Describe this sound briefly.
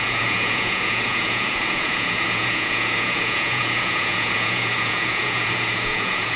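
Paint spray gun spraying: a steady rush of compressed air that does not break off, with a steady low hum underneath.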